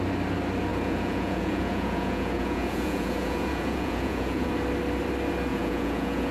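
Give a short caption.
Korail Line 3 electric subway train standing at the platform with its doors open.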